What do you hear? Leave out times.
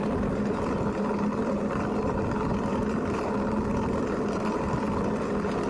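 Steady rolling noise while riding a Flevotrike recumbent trike: a constant low rumble with an even hum, unchanging throughout.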